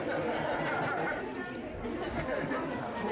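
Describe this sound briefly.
Indistinct chatter of several people talking at once, with no single voice clear.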